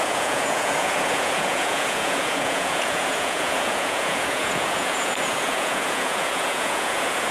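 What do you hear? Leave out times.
Steady rush of river water, even and unbroken.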